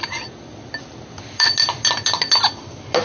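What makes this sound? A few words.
spoon and bowl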